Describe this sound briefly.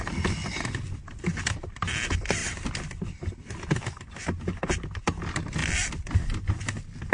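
Hands working the plastic final stage (blower) resistor and its wiring plug under the dashboard: irregular clicks, knocks and rustling, with the handheld microphone being bumped.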